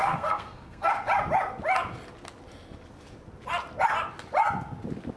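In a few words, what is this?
dog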